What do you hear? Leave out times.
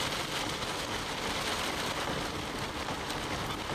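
Rain pattering on a moving car's windshield and roof, heard from inside the cabin, with scattered drop ticks over a steady low rumble of road noise.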